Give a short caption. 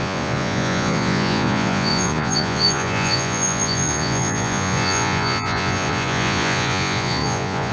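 Dense city traffic, a stream of motor scooters with some cars, running steadily past.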